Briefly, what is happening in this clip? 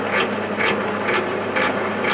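Metal lathe running slowly with a twist drill fed from the tailstock, drilling a pilot hole through the bronze insert of a cast iron wheel.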